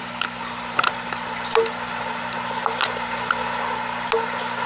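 Bearded dragon chewing a hornworm: about ten sharp, irregularly spaced clicks as its jaws work on the soft worm, the loudest about two seconds in and near the end.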